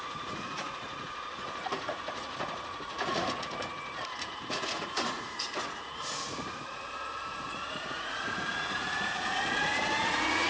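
Automated side-loader garbage truck working: a steady hydraulic whine with clunks and knocks as the arm shakes out a yard-waste cart and sets it down. The truck then pulls away and comes past with a whine rising in pitch and growing louder as it speeds up.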